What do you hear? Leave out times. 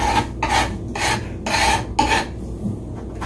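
A kitchen knife making a rapid, uneven series of rasping strokes as it cuts and scrapes through food.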